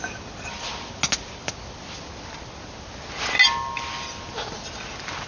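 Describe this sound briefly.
Metal camping mugs and a lid clinking as they are handled on a tree stump: a handful of sharp clinks.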